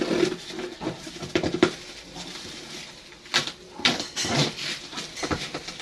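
TV packaging being handled during unboxing: irregular rustling, scraping and knocking, with no steady rhythm.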